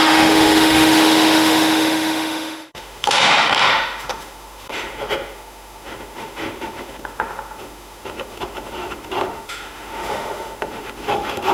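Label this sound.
miter saw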